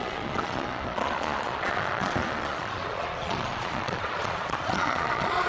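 Many children's running footsteps on a sports-hall court floor, a quick irregular run of light impacts, with children's voices calling out now and then, most near the end.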